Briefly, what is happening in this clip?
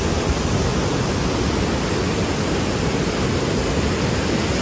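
Waterfall and rapids: a steady, unbroken rush of falling and tumbling water.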